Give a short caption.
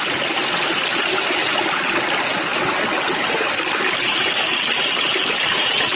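A shallow stream running over rocks: a steady, even rush of flowing water.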